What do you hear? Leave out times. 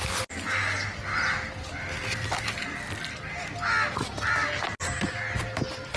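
Harsh animal calls now and then.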